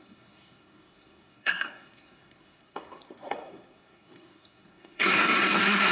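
A few knocks and clinks of kitchen utensils, then a kitchen mixer grinder runs loud and steady for about a second and cuts off abruptly.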